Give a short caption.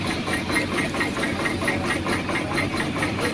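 22-65 Keck-Gonnerman steam traction engine running steadily, with a quick, even beat of exhaust and a hiss of steam.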